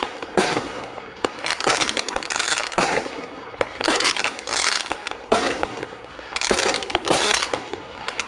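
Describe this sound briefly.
Weco 'Hurricane' firework cake (item 7335) firing shot after shot.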